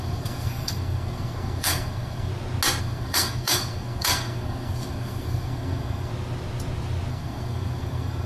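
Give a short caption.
Five sharp metal taps in quick succession, a steel rod bounced against a Hales grenade's firing pin to drive it out, over a steady low hum. One faint tap follows later.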